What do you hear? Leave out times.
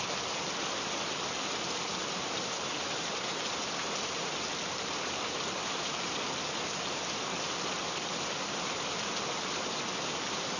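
Steady heavy rain, an even unbroken hiss.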